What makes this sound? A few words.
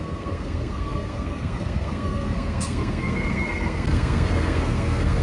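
tractor engine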